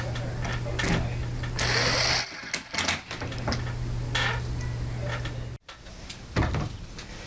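Cordless drill whirring in a short burst about two seconds in as it drives a roofing screw into a corrugated PVC roof panel, followed by scattered clicks and knocks of handling on the panel. A steady low hum lies underneath.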